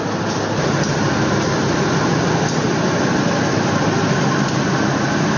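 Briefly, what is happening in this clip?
Diesel locomotive and passenger train at a station platform: steady engine and rolling-stock noise.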